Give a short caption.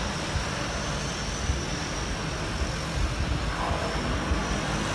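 Seaplane turboprop engines running at a distance.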